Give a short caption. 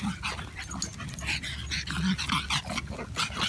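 A black pug puppy and another black dog playing, with dog breathing and small vocal sounds over many short crunches and scuffs on dry, pebbly dirt.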